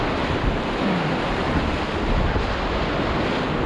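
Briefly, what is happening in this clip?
Rushing whitewater of a muddy river running high after heavy rain, heard close up from a packraft in the rapids, with low buffeting on the camera microphone.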